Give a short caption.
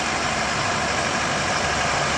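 Steady road-traffic noise with the low hum of an idling vehicle engine.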